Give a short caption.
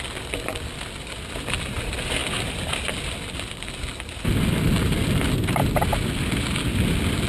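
Mountain bike tyres crunching and crackling over a dirt and gravel trail, with scattered clicks and rattles from the bike.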